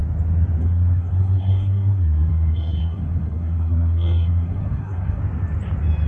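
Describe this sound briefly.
Bird calls: a few separate harsh calls.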